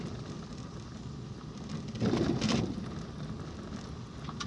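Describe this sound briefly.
Car driving on a rough dirt road, heard from inside the cabin.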